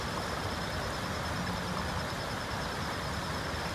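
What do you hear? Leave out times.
A shallow creek rushing steadily over rocks and small riffles, an even hiss of running water, with a faint high pulsing trill above it.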